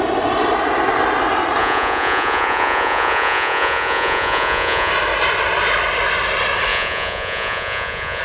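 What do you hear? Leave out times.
Four JetsMunt M166 model jet turbines of a large RC Airbus A380 running at high power as it climbs away: a steady roar with several whining tones that rise slightly in pitch.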